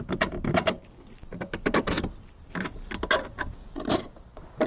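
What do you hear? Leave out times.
Hand work on a plastic battery box and a battery disconnect switch being fitted back into it: irregular clicks, taps and rattles of parts being handled and pressed into place.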